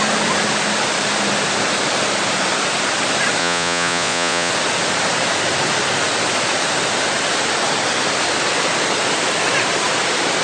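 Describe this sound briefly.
Shallow waterfall cascading over sloping rock slabs: a steady, even rush of water.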